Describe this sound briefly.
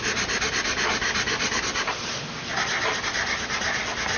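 Paper Mate Mirado Black Warrior #2/HB pencil lead rubbing across graph paper in continuous cursive loops.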